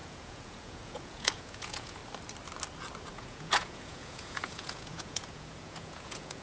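Smouldering embers crackling under a burning sneaker: scattered small ticks and pops, with two sharper pops about one and three and a half seconds in, over a steady faint hiss.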